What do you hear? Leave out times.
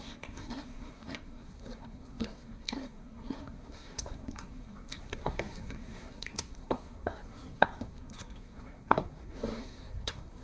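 People chewing and crunching food close to the microphone, including bites of raw carrot sticks: irregular short crunches and mouth sounds with no talking.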